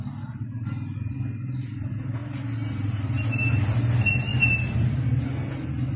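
Motorcycle engine idling steadily, growing a little louder toward the middle, then easing.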